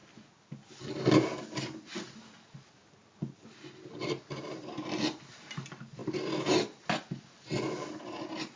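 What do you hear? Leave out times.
A curved carving blade cutting out the bowl of a wooden spoon.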